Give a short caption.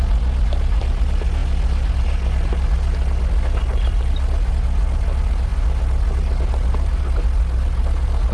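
VW T3 Syncro van driving slowly off-road.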